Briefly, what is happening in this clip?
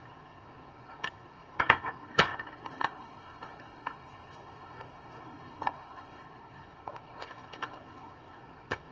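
Small handling noises as sticky-note paper is wrapped around a battery and trimmed with scissors: scattered light clicks and taps.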